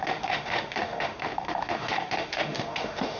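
A spoon stirring thick henna paste in a plastic tub, tapping and clicking against the sides about five times a second. The taps thin out near the end.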